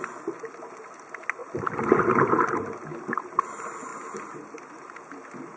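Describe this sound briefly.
A scuba diver breathing through a regulator, heard underwater.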